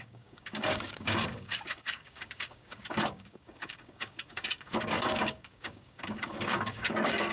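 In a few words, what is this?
impact wrench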